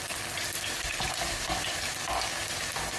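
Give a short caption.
Zucchini and pasta fritters sizzling in hot vegetable oil in a frying pan, a steady sizzle full of small crackling pops.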